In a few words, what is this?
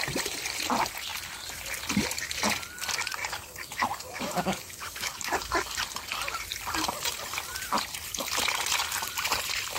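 duck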